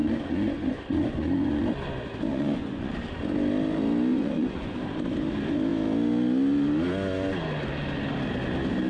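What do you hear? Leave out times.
Dirt bike engine revving up and down while being ridden, the pitch rising and falling with each throttle change.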